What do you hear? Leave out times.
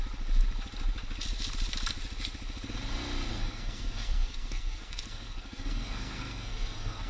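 Suzuki DR-Z dirt bike's single-cylinder four-stroke engine running as it is ridden along a snowy trail, its pitch rising and falling with the throttle.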